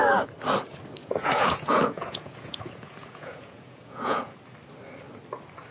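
A few short, breathless exclamations and gasps from a hunter reacting to a successful rifle shot, separated by quiet gaps.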